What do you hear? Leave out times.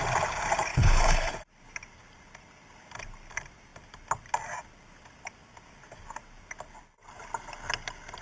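Kayak on a river heard up close from the boat: water rushing past the hull and splashing, in stretches that start and stop abruptly.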